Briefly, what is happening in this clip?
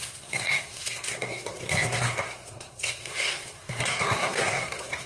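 Oreo cookies being broken and crushed by hand over a ceramic plate: irregular small cracks and clicks as the cookies snap and pieces knock against the plate.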